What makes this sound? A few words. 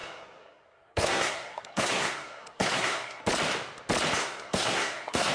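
rifle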